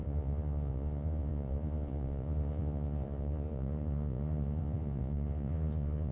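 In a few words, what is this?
engine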